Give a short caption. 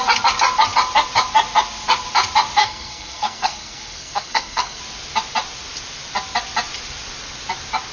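A hen clucking in alarm inside her coop with a bobcat at the wire.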